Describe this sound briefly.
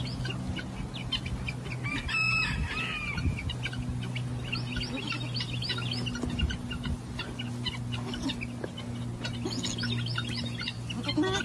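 Birds chirping in quick runs of short, high notes.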